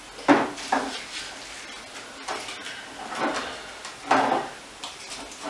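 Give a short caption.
Handling sounds as dried twigs and flower stems are worked into the narrow neck of a glass wine bottle: short, irregular rustles and light knocks, a few louder ones scattered through.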